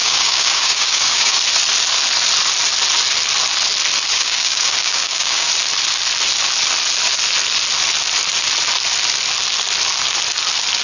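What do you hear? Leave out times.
Beef striploin steak searing over high heat in a cast-iron pan, fat and juices sizzling in a steady, even hiss with fine scattered spitting.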